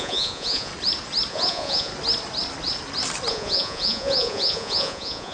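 A bird calling in a long, even series of short high notes, about four a second, starting about half a second in, with faint human voices underneath.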